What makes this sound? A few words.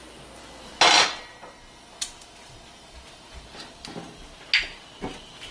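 frying pan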